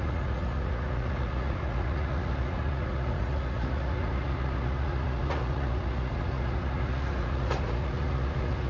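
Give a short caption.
A lift's engine running steadily.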